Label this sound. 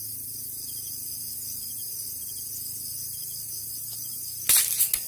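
air rifle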